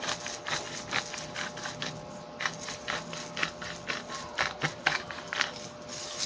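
Pepper shaker shaken in quick short strokes, about four a second, to season fish with ground pepper. A sharp knock comes near the end.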